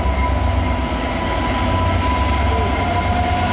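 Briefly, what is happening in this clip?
VIA Rail F40PH diesel locomotive (EMD 16-cylinder two-stroke engine) pulling a passenger train slowly past, with a deep steady rumble.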